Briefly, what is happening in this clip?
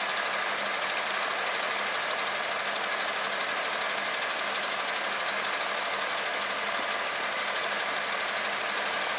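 Diesel engine of a 1980 Freightliner dump truck running steadily at an even speed while the hydraulic hoist lowers the dump bed.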